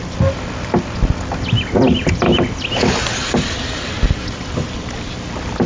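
Scattered knocks and clunks of things being handled in a small fishing boat, with a short rush of hiss about three seconds in.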